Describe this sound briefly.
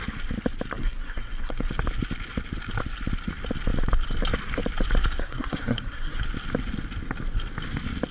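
Mountain bike clattering over a rough dirt and gravel trail: a dense, irregular run of knocks and rattles from the bike and camera jolting on the bumps, over a low rumble.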